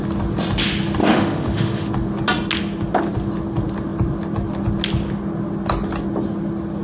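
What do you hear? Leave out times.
A few sharp clicks at irregular times, some in quick pairs and clusters, over a steady low hum.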